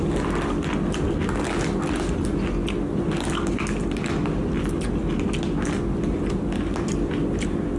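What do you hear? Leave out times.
Close-up crunching and chewing of crisp corn tostadas topped with crab-and-shrimp ceviche: many irregular crisp crunches as the pieces are bitten and chewed. A steady low hum runs underneath.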